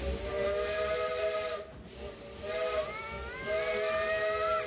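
Narrow-gauge steam locomotive's whistle blowing a chord of several notes: a long blast, a short one, then another long blast, over the low rumble of the moving train.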